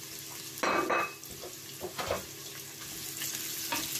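Chopped red onion sizzling in hot oil in a non-stick frying pan as a wooden spoon stirs it. A couple of loud clatters about a second in, with lighter knocks later.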